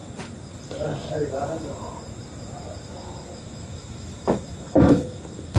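Crickets chirping steadily in the background, with faint voices. Near the end come two sharp knocks, the second louder.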